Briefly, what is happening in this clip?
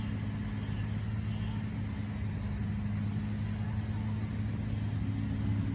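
Combine harvester running while harvesting corn.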